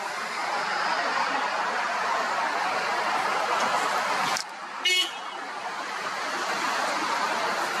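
Steady outdoor traffic noise, with a click and then a single short car horn toot about five seconds in.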